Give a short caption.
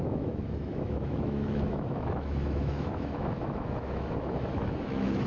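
Steady street traffic: cars, motorbikes and motorcycle tricycles passing with engines running.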